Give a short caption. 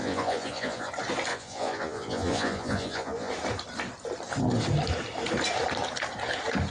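Alabai (Central Asian Shepherd) puppies eating from metal bowls: irregular wet chewing, smacking and snuffling, with a few louder moments.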